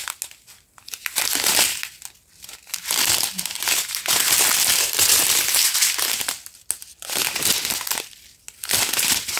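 Small plastic bags of round diamond-painting drills crinkling as they are handled, in irregular bursts with short pauses between them.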